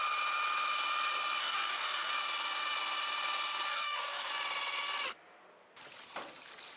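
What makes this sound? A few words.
running water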